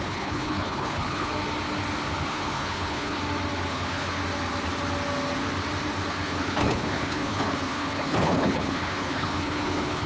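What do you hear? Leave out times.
Doosan DX225LCA crawler excavator's diesel engine running steadily under hydraulic load while digging, its pitch shifting slightly as the arm and bucket work. A few sharp knocks break through.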